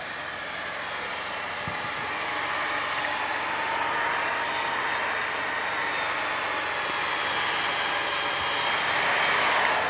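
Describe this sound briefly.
Corded electric drill with a long twist bit running steadily as it bores into the fibrous base of a palm trunk, getting a little louder as it goes.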